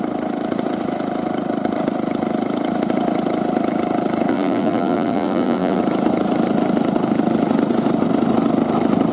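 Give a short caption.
Radio-controlled model airplane's engine and propeller running at low throttle as the plane taxis, growing louder as it comes closer.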